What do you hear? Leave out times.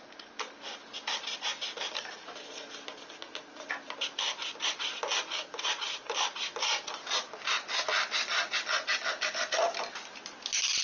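Scissors cutting through a paper cup, in a run of quick snips with paper rustling, after some scattered rubbing and handling of the stacked paper cups.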